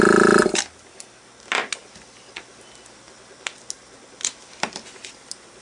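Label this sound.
airbrush compressor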